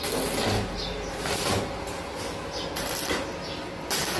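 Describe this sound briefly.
Stick (arc) welding on a light-steel C-channel frame: the arc crackles and sputters in a string of irregular bursts as short tack welds are struck.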